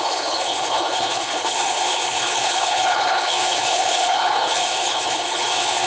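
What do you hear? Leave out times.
Sherline benchtop lathe switched on with a click, its motor spinning up with a rising whine.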